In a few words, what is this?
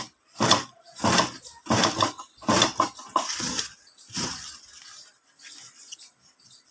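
sewing machine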